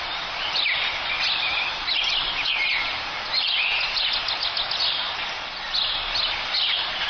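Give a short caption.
Several songbirds singing and chirping over outdoor background noise.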